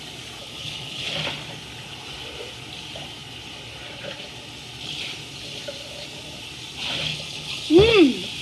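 Kitchen tap running steadily, with a few soft swells in the noise. About seven and a half seconds in comes a short hummed voice sound, then speech begins near the end.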